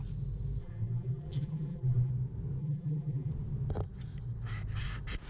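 Low, steady rumble of a 2017 Audi A4 quattro heard from inside the cabin while driving: engine and road noise. Near the end there are a few short hissy noises, then the sound cuts off suddenly.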